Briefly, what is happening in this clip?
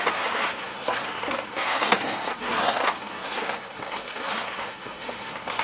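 PVC and sauna-suit fabric rustling and crinkling as the wearer moves and adjusts the outfit, in uneven swishes of varying loudness.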